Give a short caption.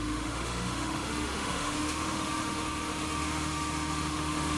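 Front-discharge concrete mixer truck's engine running hard while it turns the drum to discharge concrete.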